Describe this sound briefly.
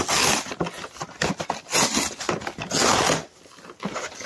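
Clear plastic blister packaging and its cardboard backing card being handled and pulled apart.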